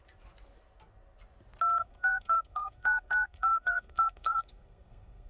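Touch-tone telephone being dialled: ten short two-tone keypad beeps in quick succession, about three a second, starting about one and a half seconds in.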